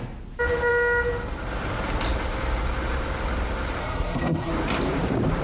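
A taxi's car horn gives one short toot, under a second long, over its engine running steadily. A couple of brief knocks come in the second half.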